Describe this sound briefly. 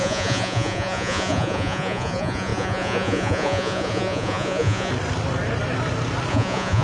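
ATV engine revving and labouring as the quad churns through a mud pit, its note rising and falling. Spectators talk over it throughout.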